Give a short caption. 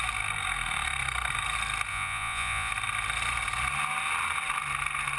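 A few faint knocks and clicks.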